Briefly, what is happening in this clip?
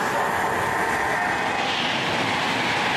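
Class 390 Pendolino electric trains passing through at speed.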